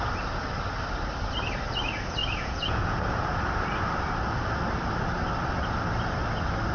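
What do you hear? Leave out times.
Outdoor ambience from a treetop nest camera.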